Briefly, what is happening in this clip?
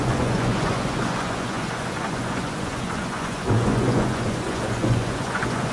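Steady rain falling through a thunderstorm.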